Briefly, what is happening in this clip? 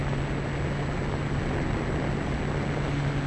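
A radio-controlled model Cessna's motor and propeller, heard from the camera on board in flight: a steady drone over rushing air.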